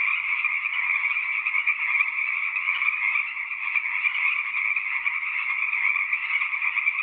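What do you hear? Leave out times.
Tree frogs calling in a dense, unbroken high-pitched chorus that holds steady throughout.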